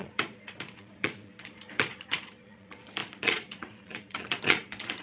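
The bottom of a drinking glass pressing down on freshly baked cookies on a lined baking tray, making irregular light clicks and taps, a few of them a little louder. A faint steady hum runs underneath.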